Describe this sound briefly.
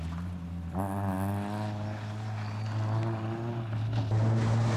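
Fiat Seicento rally car's engine being driven hard on a gravel stage, its pitch climbing under acceleration and dropping back at each lift and gear change.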